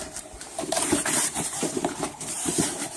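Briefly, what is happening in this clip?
Cardboard box flaps and packing insert rustling and scraping as a circulator pump is worked out of its box, with many small knocks and clicks.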